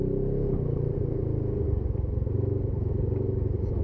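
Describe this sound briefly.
Polaris RZR side-by-side's parallel-twin engine running hard, its pitch climbing and falling back several times as the throttle is worked.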